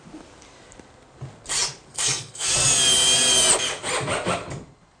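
Cordless drill/driver driving a 1¼-inch pan-head screw to join the face frames of two base cabinets: two short bursts of the motor, then a steady run of about a second as the screw goes in.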